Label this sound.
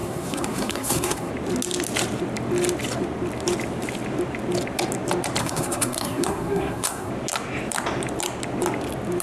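slime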